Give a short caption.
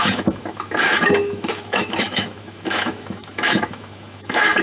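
Ratchet clicking in short, irregular runs as a stud-setting tool drives a cylinder stud into a scooter engine crankcase. The tool, a bit big for the small engine, rubs a little against the case.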